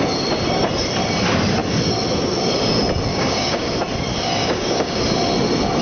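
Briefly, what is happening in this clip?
Freight train container flatcars rolling past at close range, wheels clattering over the rail joints and squealing on the curve.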